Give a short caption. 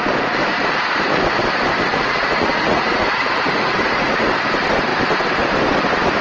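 Steady, loud rush of wind mixed with the drone of a biplane's engine in flight, heard from a camera on the wing.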